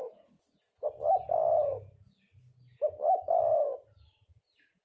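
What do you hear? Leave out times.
Spotted dove cooing.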